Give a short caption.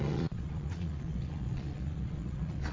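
Market ambience dominated by a motor vehicle engine running steadily nearby, a low rumble, with background voices and a few sharp clicks.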